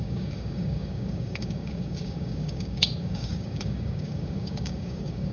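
Scissors snipping through folded computer paper, several layers at once: a few faint, sparse snips, the sharpest a little past two and a half seconds in, over a low steady room hum.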